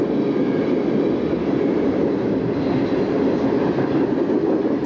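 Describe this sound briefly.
Freight train's tank cars and covered hopper cars rolling past, a steady, loud rumble of steel wheels on rail.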